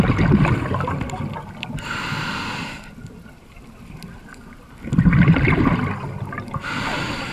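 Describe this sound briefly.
A scuba diver breathing through a regulator: a hiss on each inhale.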